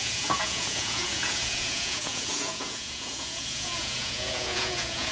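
Steady hiss of a lit gas stove burner heating a pot of gelatin mixture, with one sharp knock right at the start.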